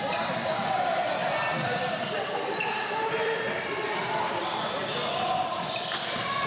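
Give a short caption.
Indoor basketball game in a large, echoing gym: indistinct voices of players and spectators calling out over one another, with a basketball bouncing on the hardwood court and a few short, high squeaks.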